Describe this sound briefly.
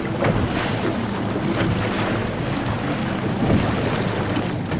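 Wind blowing on the microphone and waves splashing against the hull, with the steady low hum of the boat's engine underneath.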